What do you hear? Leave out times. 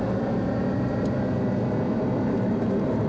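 Car engine and tyres heard from inside the cabin while driving on a gravel road.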